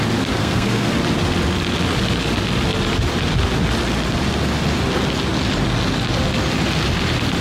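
Bicycle tyres rolling over a crushed-gravel trail: a steady crackling hiss with a few scattered small ticks of grit.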